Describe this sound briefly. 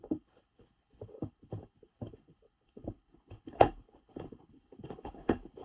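Handling noise.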